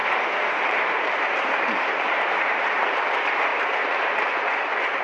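Large audience in an auditorium applauding steadily, a dense continuous clapping.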